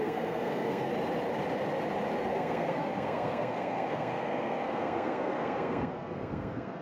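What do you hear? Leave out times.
Nagoya subway Tsurumai Line train running on the line, its motors whining and rising steadily in pitch as it accelerates over wheel and track rumble.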